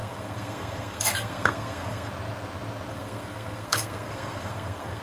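Three short clinks of kitchen utensils against dishes, about a second in, shortly after, and near four seconds in, over a steady low hum.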